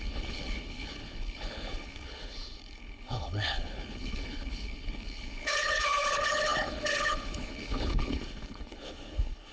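Train horn blowing: one long blast about five and a half seconds in, then a short one about a second later. Under it the steady low rumble of the mountain bike rolling over a dirt trail, with a sharp thud about eight seconds in.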